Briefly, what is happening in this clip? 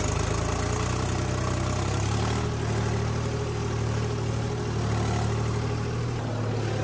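Tractor engine running steadily.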